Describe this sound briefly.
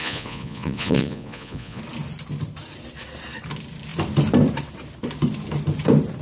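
Hand ratchet turning the bolt of a gearcase driveshaft puller.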